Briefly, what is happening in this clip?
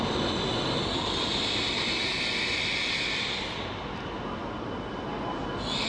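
E7/W7-series Shinkansen train running into the platform and slowing, a steady rushing rumble as the cars pass.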